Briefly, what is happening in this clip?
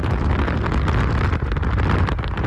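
Wind buffeting the microphone and road noise from inside a moving car, a steady low rush with no pauses.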